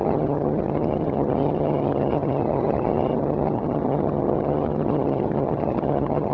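Steady wind rush on the microphone of a camera on a moving bicycle, mixed with city traffic noise.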